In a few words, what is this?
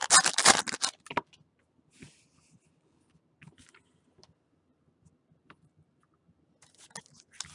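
card pack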